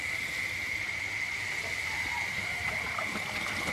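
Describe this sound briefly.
Flour-coated frog pieces deep-frying in a pan of hot oil, bubbling and sizzling.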